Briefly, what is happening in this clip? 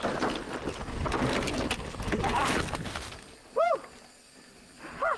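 Rocky Mountain Slayer mountain bike descending a loose dirt trail at speed, recorded from a mic on the bike: continuous tyre noise on dirt with chain slap and frame rattle and many sharp knocks over roots and rocks.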